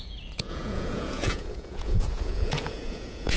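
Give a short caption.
A machine-gun belt firecracker string going off.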